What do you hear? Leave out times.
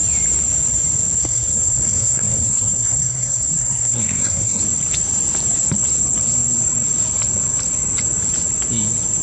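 Insects shrilling in one steady, unbroken high-pitched drone, over a low rumble.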